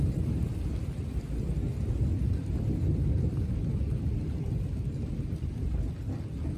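Low rolling thunder rumbling on and dying away near the end, with light rain faintly underneath.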